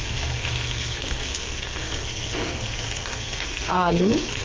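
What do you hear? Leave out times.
Hot oil and ghee sizzling steadily in a frying pan with fine crackles as chopped carrots, peas, beans and potato cubes fry in it.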